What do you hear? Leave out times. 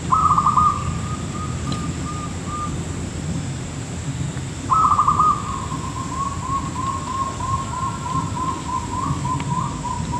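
Zebra doves cooing.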